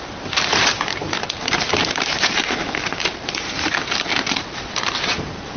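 Clear plastic bag crinkling and rustling as a wooden-stick cotton swab is pulled out of it: a dense run of sharp crackles that starts about half a second in and stops shortly before the end.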